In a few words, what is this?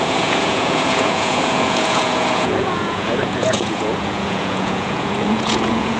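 outboard motor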